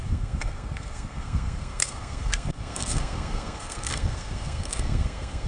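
Dry sticks clicking against each other and a coconut husk rustling as they are laid into a fire pit, with about ten short sharp clicks scattered through. Under them runs a steady low rumble of wind on the microphone.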